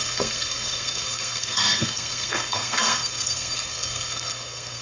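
Chopped onions sizzling softly in olive oil in a stainless steel pot, the onions frying until soft. A few sharp metal scrapes and clinks from the slotted spatula against the pot about one and a half and two and a half seconds in, then only the sizzle.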